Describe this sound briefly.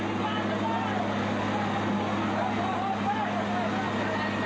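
A fire truck's engine running steadily with a constant low hum, under a babble of voices.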